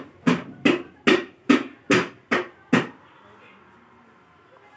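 A quick, even series of sharp knocks, about two and a half a second, that stops about three seconds in, leaving faint low noise.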